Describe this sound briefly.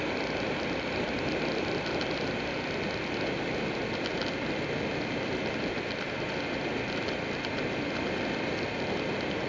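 Buell 1125R's V-twin engine running at a steady cruise, under a dense rush of wind and road noise as the motorcycle rides along.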